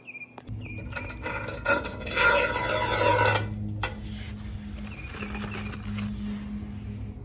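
Long steel threaded rod being pushed through a drilled hole in a wooden post, its threads scraping and rattling, loudest from about two to three and a half seconds in and quieter afterwards. A low steady hum runs underneath.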